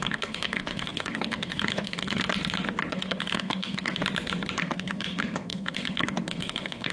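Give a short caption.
Continuous fast typing on a KFE CE tenkeyless mechanical keyboard with lubed, filmed Hyperglide MX Black linear switches in an aluminum plate and GMK keycaps: a dense stream of keystroke clacks.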